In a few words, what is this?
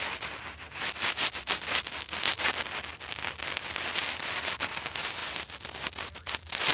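crackling noise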